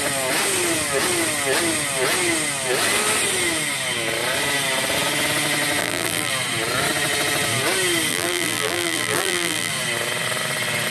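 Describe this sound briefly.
A Yamaha RX-King two-stroke single-cylinder race engine, bored to 140 cc, running on a stand through its expansion-chamber exhaust.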